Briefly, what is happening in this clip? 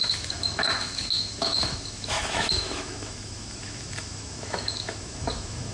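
Small bell on a cat's collar jingling in quick clinks as the cat grabs and bites a cord toy, with light knocks and scuffs on a wooden floor.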